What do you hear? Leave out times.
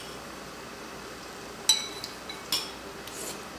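Chopsticks and spoons clinking against ceramic bowls while eating: a few short, ringing clinks.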